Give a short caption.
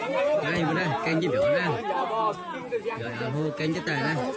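Several people talking over one another in lively, overlapping chatter.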